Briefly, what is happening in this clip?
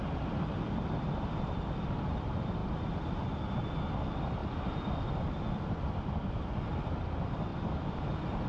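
Helicopter in flight: steady, loud engine and rotor noise with a faint high whine above it.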